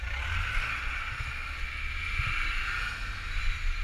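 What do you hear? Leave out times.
Wind rumbling on a moving action camera's microphone.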